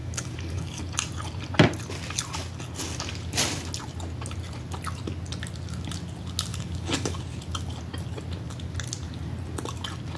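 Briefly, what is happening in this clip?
Close-miked biting and chewing of crab: irregular sharp clicks and mouth sounds.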